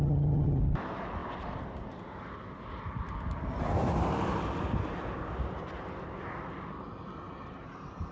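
Low road-and-engine rumble inside a moving car that cuts off abruptly after about a second and a half; then open roadside air, with a car passing on the highway, swelling and fading about three to five seconds in.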